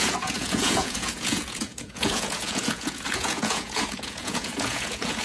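Clear plastic packaging bag crinkling and rustling as it is handled and pulled open by hand, with a short lull about two seconds in.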